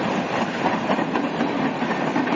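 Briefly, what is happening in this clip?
Freight train of hopper cars rolling past close by: a steady rumble and clatter of steel wheels on the rails.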